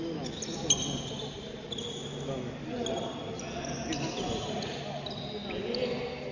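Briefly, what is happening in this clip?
Basketball bouncing on a hardwood gym court, a string of sharp thuds echoing around a large hall.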